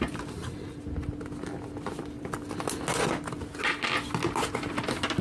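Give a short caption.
Cardboard hockey card hobby box and its plastic wrapping handled while it is opened.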